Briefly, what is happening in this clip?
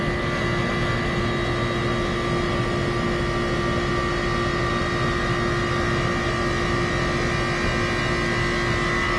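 Running 4-ton R-410A air-conditioning condensing unit, its compressor and condenser fan giving a loud steady hum with several high held tones. The compressor's noise is what the technician calls bad, on a leaking unit short of refrigerant that he is charging.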